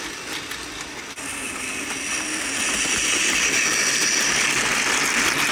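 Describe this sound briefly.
Battery-powered Plarail Thomas toy engine running: its small motor and gears whir with a faint high whine as it pulls a train of plastic freight trucks rattling along plastic track.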